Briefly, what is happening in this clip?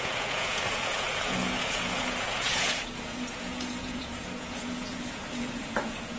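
Raw-potato and sago pakoras deep-frying in hot oil in a kadai: a steady sizzling hiss.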